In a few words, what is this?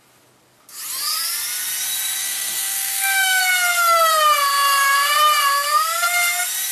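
rotary tool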